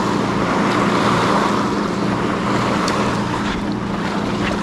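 Motorboat underway: the engine's steady drone under wind on the microphone and water rushing past the hull.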